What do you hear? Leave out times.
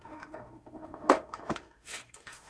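A key scraping along the seam of a cardboard box, slitting its clear tape seal, with scattered sharp clicks and crackles of the tape and packaging.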